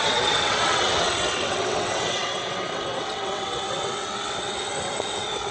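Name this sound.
RC helicopter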